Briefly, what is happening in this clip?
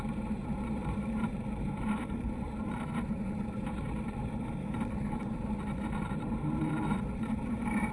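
Sportfishing boat's engines running with a steady low drone at trolling speed, swelling briefly a few times.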